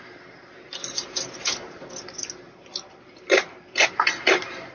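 Crisp crunching of oven-baked radicchio chips: a quick run of crackles about a second in, then separate sharp cracks roughly every half second through the second half.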